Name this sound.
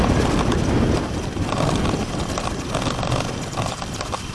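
wind noise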